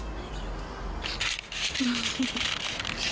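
Close rustling and handling noise as a cat is held and carried against the camera, with a couple of brief murmured voice sounds about halfway through.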